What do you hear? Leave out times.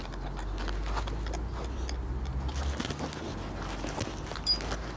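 Casting moulds being handled and opened by hand.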